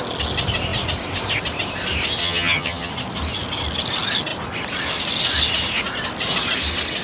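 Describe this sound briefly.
Little egret chicks calling at the nest.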